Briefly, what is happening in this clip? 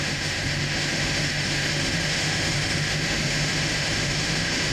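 Triumph Rocket III motorcycle's engine running steadily at cruising speed, under a constant rush of wind on the microphone.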